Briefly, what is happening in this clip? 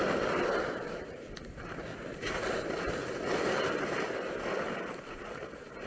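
Skis scraping and carving over packed snow through a series of turns.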